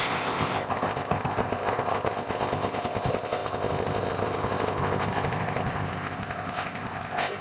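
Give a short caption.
Single-cylinder diesel engine of a Sifang power tiller running steadily just after being started, with a rapid, even chug from each firing stroke.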